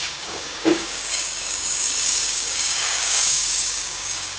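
Granulated sugar pouring from a bowl onto a heap of sugar and strawberries in a stainless-steel pot: a light tap about a second in, then a faint steady hiss for about three seconds.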